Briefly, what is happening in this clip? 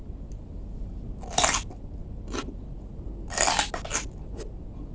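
Raw cucumber being bitten and chewed with crunches.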